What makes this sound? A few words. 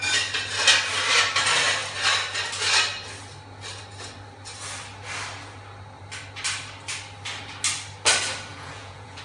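handling noise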